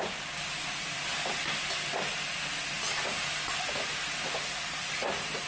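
Vegetables sizzling in a metal kadhai while a metal spatula stirs them, with scattered scrapes and clinks of the spatula against the pan. The loudest clink comes about five seconds in.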